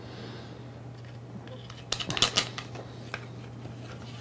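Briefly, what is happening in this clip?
3D-printed PLA/PHA plastic parts being handled: scattered light clicks and rustles.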